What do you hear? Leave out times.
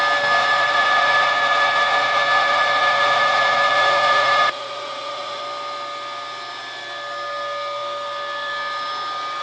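Router spindle on a homebuilt CNC machine running steadily while it raster-carves a wooden sign, a continuous motor whine with several steady tones.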